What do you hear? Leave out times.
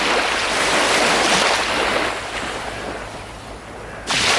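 Baltic Sea waves breaking on a beach one after another.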